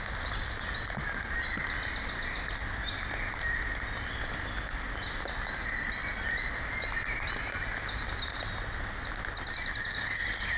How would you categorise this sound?
Soundscapes > Nature